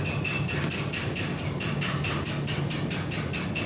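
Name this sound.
clicking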